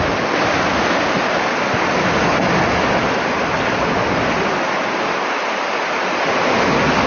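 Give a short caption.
Sea surf washing over rocks, a steady rushing noise, with a few small clicks.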